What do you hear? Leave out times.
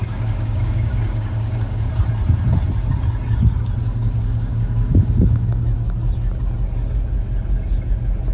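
1964 Chevrolet short-bed pickup's engine idling steadily.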